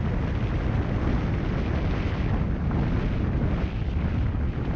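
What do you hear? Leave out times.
Car driving along a narrow asphalt road, heard through a GoPro's microphone: a steady, loud low rumble of tyre, engine and wind noise.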